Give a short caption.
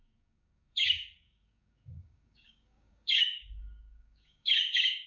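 Budgerigar calling.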